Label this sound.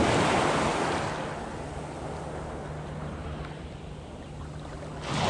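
waves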